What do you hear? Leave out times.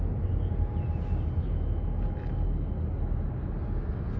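Steady low outdoor rumble of harbour ambience, with a faint thin tone coming and going and a few faint short chirps.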